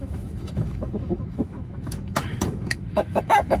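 Chickens clucking, with a quick run of short, sharp clicks and snaps from about two seconds in as pliers work the tie wire on chicken-wire mesh.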